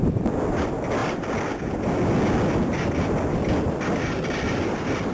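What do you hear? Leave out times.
Wind buffeting the camera's microphone while skiing over snow: a steady rushing with irregular gusts.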